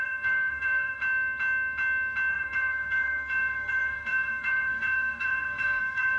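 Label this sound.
crossing bell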